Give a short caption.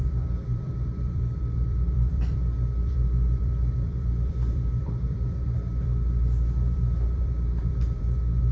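Steady low hum with a faint steady whine above it, the room tone of running fans or ventilation, with a few faint ticks.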